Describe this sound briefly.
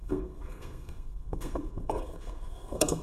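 A metal BGA reballing stencil and small tools being handled on a workbench: irregular light clicks, taps and scrapes.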